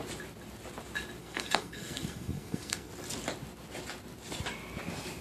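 Light scattered clicks and taps of small objects being handled on a table, with two faint short steady tones, one about one and a half seconds in and one near the end.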